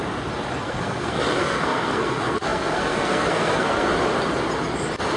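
Steady rushing outdoor noise of wind and sea at the shore, swelling a little in the middle, broken by two brief dropouts.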